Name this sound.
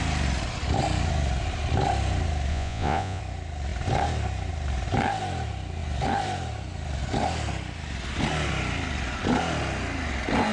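motorcycle engine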